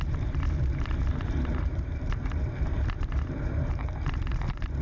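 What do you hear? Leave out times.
Wind rushing over the microphone of a bicycle-mounted camera while riding, a loud steady low rumble, with frequent small clicks and rattles as the bike rolls over the pavement.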